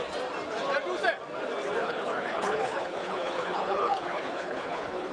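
Chatter of a large crowd: many voices talking over one another.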